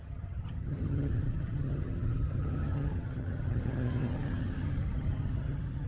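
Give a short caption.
City street traffic, with a motor vehicle's engine passing close.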